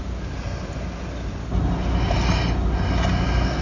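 Drained canned corn kernels sliding out of a tilted can into a mixing bowl of ground beef and beans: a faint, soft pattering that picks up a little under two seconds in.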